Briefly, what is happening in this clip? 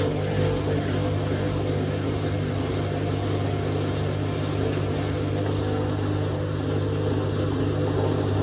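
Hotpoint Aquarius WMA32 washing machine on a fast spin, the drum and motor making a steady low drone with a constant hum. The owner takes the machine's state as the sign of worn drum bearings or a broken drum spider, with the motor also needing replacing.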